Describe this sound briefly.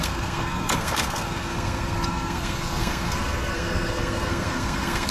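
A boat engine idling steadily, a constant hum over a low rumble.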